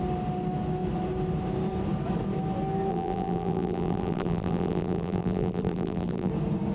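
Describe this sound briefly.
Airbus A320 engine and airflow noise heard inside the passenger cabin, a loud, steady roar. Over it a whine holds steady.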